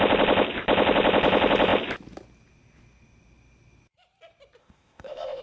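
Machine-gun fire, a long rapid burst of about two seconds with a brief break about half a second in. Near the end, a short sound from a person's voice.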